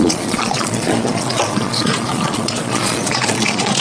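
Dog eating a whole raw fish: irregular wet clicks, bites and crunches of its jaws on the fish.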